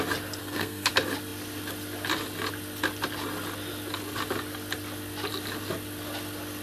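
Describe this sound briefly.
Small steel and brass lathe parts clicking and clanking as hands work a miniature lathe's carriage, handwheel handle and levers.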